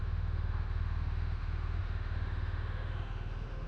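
BMW police motorcycle engines idling close by, a steady low throb that eases a little near the end.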